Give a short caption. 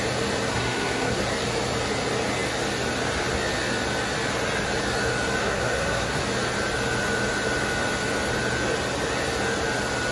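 Electric dog grooming clipper running with a steady whir as it shaves a Chow Chow's thick body coat.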